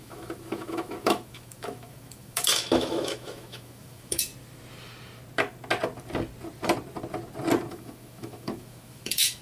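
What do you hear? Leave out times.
Handwork on a Pioneer DJM-400 mixer's top plate: a screwdriver working its screws, with small metal parts clinking and clattering into a steel parts tray.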